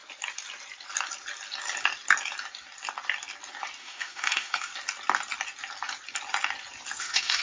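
Raw shell-on shrimp sizzling in hot oil in a stainless steel frying pan, a steady frying hiss dotted with small pops and clicks.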